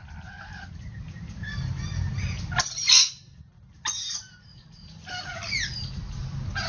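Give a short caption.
Rainbow lorikeets calling, with the young bird's squeak among them.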